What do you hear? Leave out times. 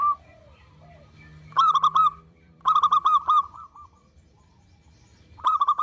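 Local zebra dove (perkutut) singing: repeated clusters of short, clipped coos.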